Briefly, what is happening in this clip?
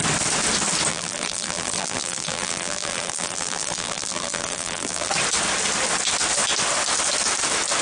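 Rain falling in a thunderstorm, with many drops ticking close by over a steady hiss.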